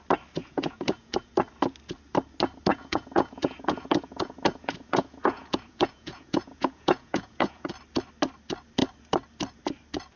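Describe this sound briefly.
Wooden pestle pounding red chilies and garlic into a paste in a wooden mortar.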